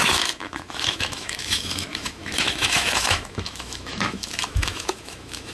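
Hands prying and tearing open a small plastic blister pack on a card backing: crinkling plastic, a loud tearing stretch near the start, and two sharp snaps about two and a half seconds in.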